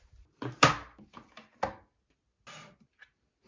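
Plastic and silicone fidget toys being picked up out of a box and set down on a shelf: a few short knocks, the loudest about half a second in and another about one and a half seconds in, with light handling rustles between.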